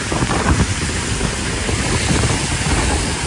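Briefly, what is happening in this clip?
Wind buffeting the microphone over a steady outdoor rushing noise.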